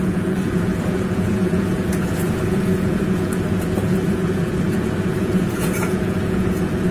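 Chicken and potato curry boiling in a metal pot on a gas burner, a steady low rumble of bubbling. There is a sharp click as the lid comes off at the start, then a metal spatula lightly scrapes and clinks against the pot as the curry is stirred.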